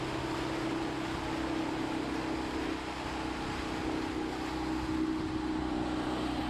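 Tohatsu outboard motor driving a small open motorboat at steady cruising speed, its even engine note running over a steady rush of water and air.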